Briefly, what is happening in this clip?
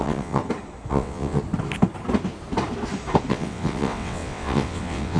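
Mainline electric multiple unit (MEMU) train running past.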